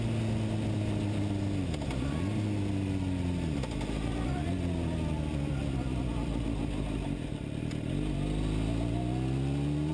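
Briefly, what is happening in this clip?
2002 Suzuki GSX-R 750 (K2) inline-four engine pulling hard.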